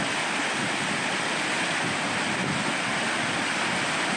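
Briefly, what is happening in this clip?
Whitewater rapids rushing in a steady roar of churning water.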